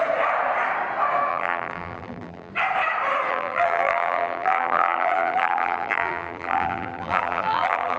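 A dog barking rapidly and repeatedly in quick strings of short barks, with a brief break about two seconds in before the barking starts again suddenly.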